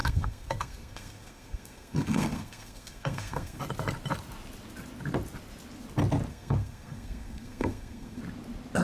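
Irregular clinks and knocks of a cut metal ring being handled and pushed into the metal tube of a homemade engine mount on a wooden board, roughly one knock a second.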